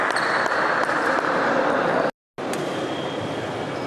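Reverberant sports-hall ambience: a steady haze of spectator chatter with scattered sharp knocks from shuttlecock hits and footfalls on the wooden badminton court, and a few brief high shoe squeaks. The sound cuts out completely for a moment a little after two seconds in.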